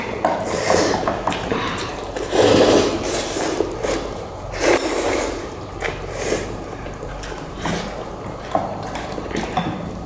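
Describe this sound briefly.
Utensils clinking and scraping against bowls as instant noodles are eaten in a hurry, with irregular eating noises.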